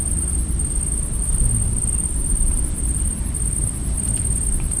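Insects keep up a steady, high-pitched drone with a fast pulsing texture, over a low, continuous rumble.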